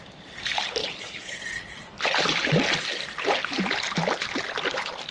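Small queenfish splashing and thrashing at the water's surface as it is reeled in to the shore, with a few light splashes at first and rapid, continuous splashing from about two seconds in.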